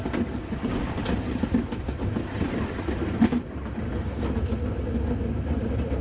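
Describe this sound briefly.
Metre-gauge train of the Mesolcina railway running, heard from its rear cab: a steady rumble and hum of wheels on rail.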